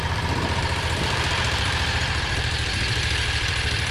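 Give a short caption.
Predator 670 V-twin engine of a home-built golf-car limousine running steadily.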